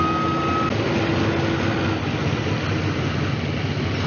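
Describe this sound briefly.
Turbocharged Light Limited pulling tractor.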